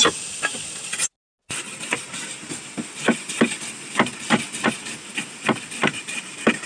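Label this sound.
machete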